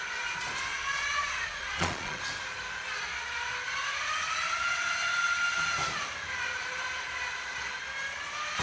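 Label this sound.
stair climber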